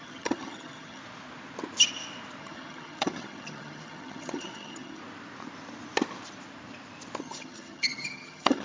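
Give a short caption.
Tennis rally.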